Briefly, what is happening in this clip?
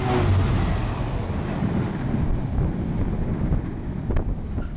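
Container freight train passing at speed.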